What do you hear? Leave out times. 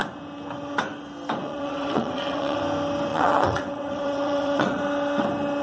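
Three-axis CNC pipe bending machine working through a bending cycle on copper tube: a steady hum from the running machine.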